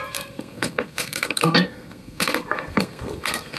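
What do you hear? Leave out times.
Split-wood fire crackling, with many sharp, irregular pops and cracks.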